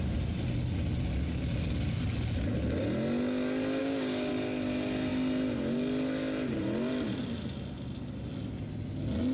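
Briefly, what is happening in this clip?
Lifted mud truck's engine running loud and revving hard as it churns through a flooded mud pit, its pitch rising and falling again and again in quick blips.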